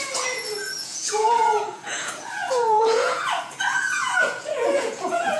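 A small dog whining and whimpering in a run of high cries that rise and fall, the excited sound of a dog greeting its owner as he holds it.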